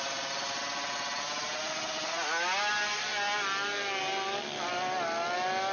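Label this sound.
motorcycle engine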